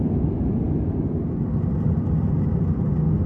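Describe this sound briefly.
Steady low drone of engine and airflow noise inside the cabin of an Airbus A350-1000 airliner.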